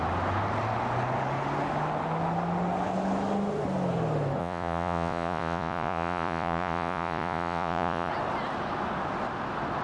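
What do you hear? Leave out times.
Steady roar of road traffic.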